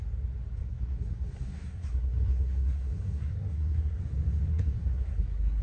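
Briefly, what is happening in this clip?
City bus driving, heard from inside the cabin.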